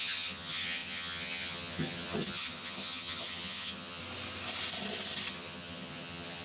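Vacuum nozzle sucking up metal file shavings from a guitar fretboard and neck rest: a loud airy hiss in several bursts that start and stop as the nozzle moves, quieter over the last second and a half.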